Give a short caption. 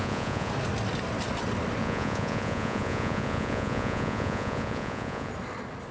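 John Deere pro stock pulling tractor's turbocharged diesel engine running loud and steady after its pull, in a dense arena din.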